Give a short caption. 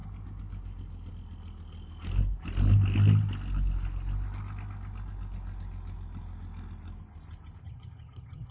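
A large diesel engine idling steadily, with loud irregular low thumps and rumbles coming in clusters through the first two-thirds.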